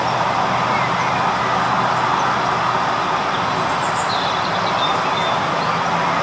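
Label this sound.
outdoor ambience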